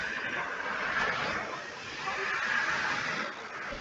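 A man's voice coming through a video call, garbled and buried in hiss so that the words cannot be made out, swelling and fading in strength.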